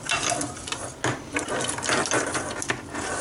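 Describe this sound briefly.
A USB cable being threaded through a telescope's mounting hardware: faint rustling and scraping of the cable, with scattered light clicks as it rubs and taps against the rings and plate.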